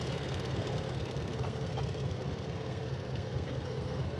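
Diesel locomotive No. 573, an EMD road-switcher, idling steadily with a low, even throb. A couple of faint clicks come about one and a half seconds in.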